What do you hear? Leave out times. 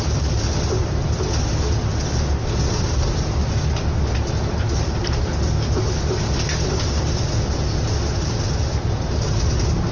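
Ofunato Line BRT bus running, heard from on board: a steady rumble of engine and road noise.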